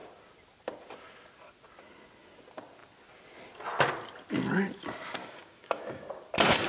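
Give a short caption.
Crown molding being handled and fitted at an outside corner.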